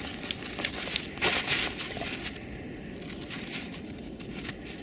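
Dogs digging a hole through snow into the dirt beneath: quick, irregular scratching and crunching of paws in snow and earth, loudest about one and a half seconds in.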